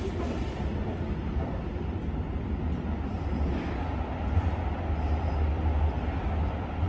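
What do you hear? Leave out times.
Interior running noise of a Kyoto Subway Karasuma Line 20 series train: a steady low rumble of the car on the rails.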